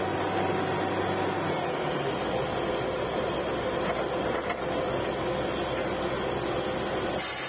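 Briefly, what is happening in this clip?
Truck-mounted borewell drilling rig running under load, its engine and air compressor giving a loud, steady drone while the drill blows out a spray of water and rock cuttings.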